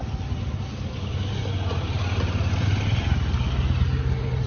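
Small motorcycle and scooter engines running at low speed, a steady low hum that grows louder in the second half.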